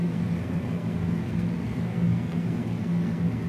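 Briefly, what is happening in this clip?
Steady low hum over a faint even hiss: background room noise.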